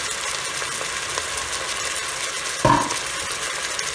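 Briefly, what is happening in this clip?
Meatballs sizzling steadily in a rice cooker's inner pot on sauté mode.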